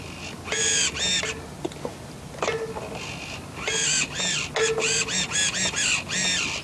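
Electric motor and propeller of a Traxxas Blast RC boat revved in short throttle blips, running dry out of the water. Each blip is a whine that rises and falls in pitch. The blips come sparsely at first, then in quick succession, several a second, over the second half, with a couple of sharp clicks among them.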